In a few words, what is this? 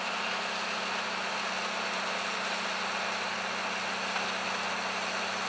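tractor engine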